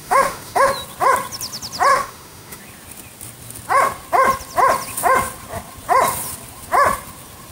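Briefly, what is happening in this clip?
Dog barking loudly in three volleys of quick barks.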